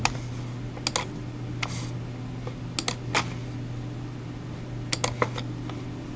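Sparse clicking at a computer: about eight sharp clicks, some in quick pairs, spread unevenly, over a steady low hum.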